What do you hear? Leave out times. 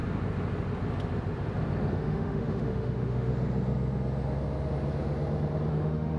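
Scania R 500 V8 diesel engine with open exhaust stacks, pulling away through the gears, heard from inside the cab. The engine note climbs slowly.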